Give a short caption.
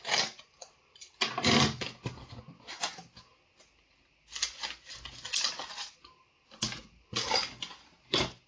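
Crunching of a crisp chip being bitten and chewed, in about a dozen short, irregular bursts.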